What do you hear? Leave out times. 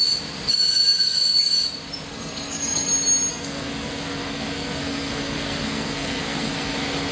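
Diesel railcar running on the rails: a loud, dense rumble of wheels and track.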